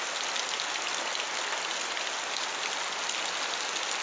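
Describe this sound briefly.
Rain falling steadily and hard during a thunderstorm, with a dense ticking of individual drops close by; no thunder is heard.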